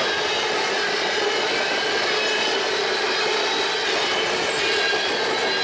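Empty covered hopper cars of a freight train rolling past: a steady noise of steel wheels on rail, with a few thin steady high tones over it.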